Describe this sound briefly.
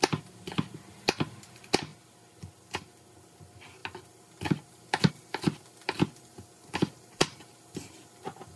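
Chef's knife chopping a yellow bell pepper on a plastic cutting board.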